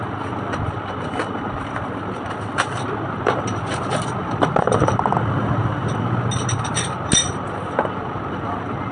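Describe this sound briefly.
Brown paper packaging crackling and tearing as it is pulled off a plastic toy handle, with many sharp crackles.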